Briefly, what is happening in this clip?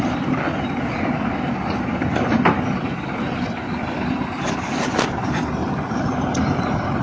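Heavy tipper truck's diesel engine running at low revs as it manoeuvres slowly, a steady rumble.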